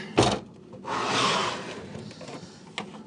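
A small aquarium with a plastic hood being handled on a wooden shelf. It knocks sharply about half a second in, then scrapes for about a second as it is moved, and a light click follows near the end.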